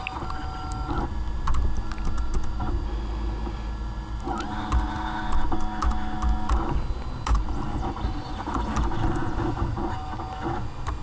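Typing on a computer keyboard: keystrokes clicking in short irregular bursts with pauses between them, the sharpest single click about two thirds of the way in.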